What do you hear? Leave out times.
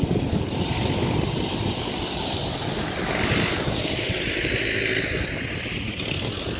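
Engines of excavators and homemade tracked soil-carrier trucks running as they dig and haul soil, heard as a steady mechanical drone with irregular low rumbling.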